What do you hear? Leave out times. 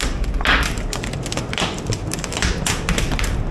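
Wood fire crackling in an open fireplace, with irregular sharp snaps and pops from the burning logs.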